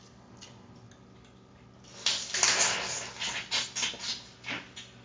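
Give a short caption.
Boiled crawfish being eaten close to the microphone. A couple of sharp shell clicks come first.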